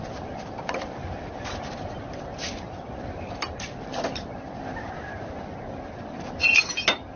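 Scattered light metallic clinks and clicks of hand tools and steel parts being handled, the loudest a pair of sharp clinks about six and a half seconds in, over steady background noise.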